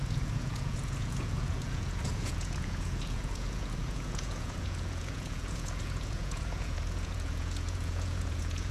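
Heavy rain falling steadily, with individual drops ticking close by and a low steady hum underneath.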